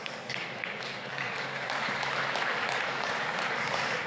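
Audience applauding: a few scattered claps at first, then more hands join and it spreads into steady applause about one and a half seconds in.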